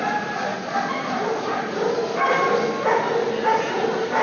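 Basenjis yodeling and whining: a run of drawn-out pitched calls, one after another.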